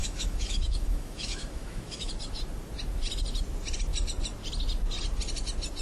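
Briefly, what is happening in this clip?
Tit nestlings begging inside a nest box: a dense series of short, high-pitched calls, over a low rumble.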